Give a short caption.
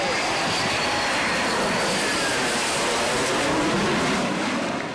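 Blue Angels F/A-18 Hornet jet flying over.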